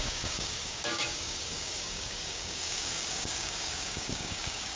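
Pork and kè palm flowers sizzling in a hot steel wok while being stir-fried. A metal spatula clanks on the wok near the start and twice about a second in. The sizzle grows louder about three seconds in as the flowers hit the hot oil.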